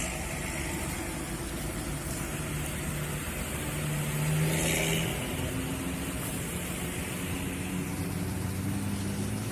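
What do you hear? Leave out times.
Heavy diesel engine of a Mitsubishi Fuso trailer truck running under load as it pulls up a bend.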